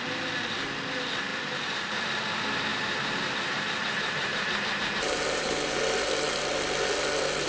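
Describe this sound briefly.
Countertop blender motor running at speed, grinding soaked rice and water into a smooth batter.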